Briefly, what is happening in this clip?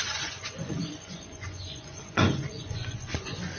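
Scattered small metal clicks and knocks from parts of a dismantled Maruti Zen steering rack being handled on a concrete floor.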